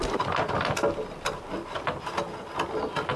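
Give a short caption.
Drawknife scraping and peeling bark from a log in repeated, irregular pulling strokes, with cracking bark and a few dull thumps.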